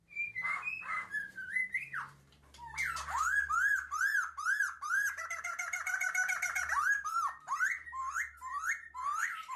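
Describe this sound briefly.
Caged songbird singing: bouts of fast, looping whistled notes, broken by short sharp chips and a few brief pauses.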